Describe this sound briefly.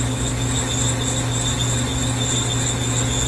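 Bridgeport Series I CNC vertical milling machine running, its table traversing on the axis drives: a steady hum.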